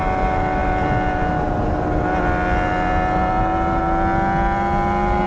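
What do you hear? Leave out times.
Yamaha Fazer 600 (FZ6) inline-four with a straight-pipe exhaust running at cruising speed.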